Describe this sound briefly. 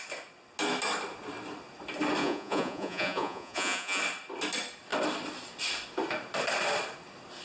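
A cordless drill/driver run in short, irregular bursts, about eight in all, tightening the carburetor mounting screws on a two-stroke snow thrower engine.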